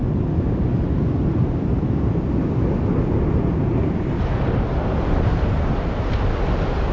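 Wind noise on the microphone over surf washing against rocks. About four seconds in, the hiss of the breaking waves grows brighter.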